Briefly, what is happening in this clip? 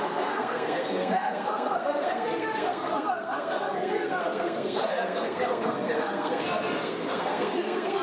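Crowd chatter: many people talking at once in a steady babble of overlapping, indistinct voices, filling a large hall.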